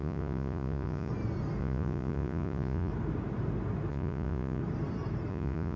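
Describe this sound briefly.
Steady in-flight cabin noise of an Airbus A220-300 airliner: a low, even rushing drone of airflow and its Pratt & Whitney geared turbofan engines.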